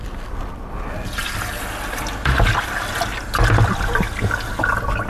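Kitchen tap running water into a plastic mixing bowl, starting about half a second in, to thin a flour coating batter, with two knocks of the bowl against the sink, the second the loudest.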